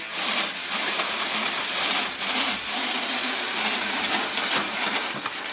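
Scale RC crawler truck clambering over wooden log steps: tires and chassis scraping and knocking on the wood, with its drive running.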